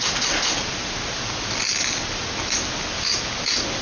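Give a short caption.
Small scissors snipping through the straight hair of a wig.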